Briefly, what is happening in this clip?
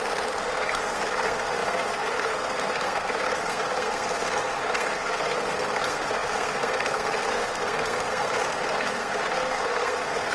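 Super 8 film projector running: a steady mechanical whirr with a fast, even clatter from the film transport.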